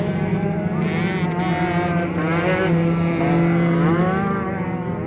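Several motocross bikes racing around a dirt track, their engines revving up and down together, with a steady low drone underneath.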